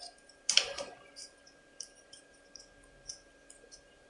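A few faint plastic clicks about a second in, from the small jointed legs of a 1:18 scale toy sentry drone being handled; otherwise near silence.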